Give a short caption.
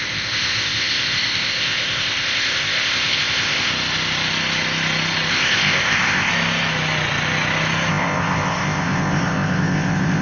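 Honda TRX500FA ATV's single-cylinder engine running steadily under load as it pulls a tillage implement through soil.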